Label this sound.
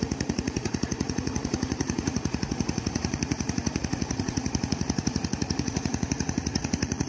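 engine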